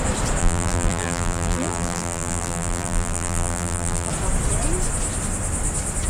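A continuous high-pitched insect chorus buzzing and pulsing rapidly, over a low rumble of wind on the microphone.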